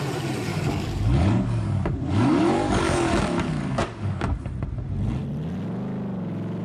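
An 8-litre Dodge Viper V10 engine in a motorcycle being revved in two sharp blips, pitch rising and falling each time, with a few sharp cracks about four seconds in, then settling to a steadier, gently wavering running note from about five and a half seconds in.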